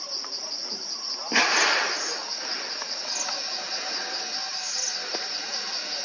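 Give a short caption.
Steady, high-pitched drone of insects.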